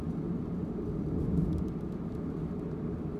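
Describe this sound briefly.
Steady road and engine noise of a moving car, heard from inside the cabin: a low, even rumble with a hum underneath and a couple of brief swells.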